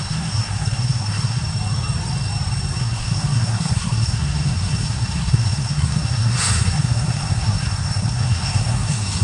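Steady low rumble of outdoor background noise, with a few thin, steady high tones above it and a brief hiss about two thirds of the way in.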